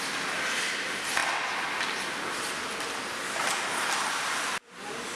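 Ice hockey play: skate blades scraping on the ice over a steady noisy rink hiss, with a few short, sharper scrapes. The sound cuts out for an instant near the end.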